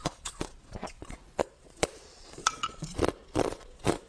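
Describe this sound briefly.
Hard clear ice being bitten and crunched between the teeth, close to a clip-on microphone.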